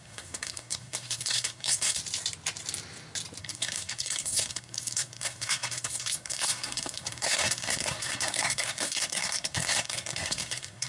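A hockey card pack wrapper being torn open and crinkled while the cards are handled: a quiet run of small crackles and rustles, busiest about two thirds of the way through.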